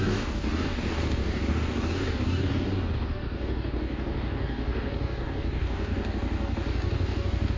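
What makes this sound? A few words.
motorcycle engine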